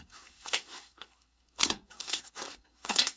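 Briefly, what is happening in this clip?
Thick, puffy clay slime being stretched, squished and pressed by hand, giving many irregular sticky pops and crackles.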